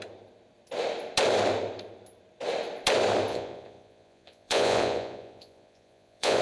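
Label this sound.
pistol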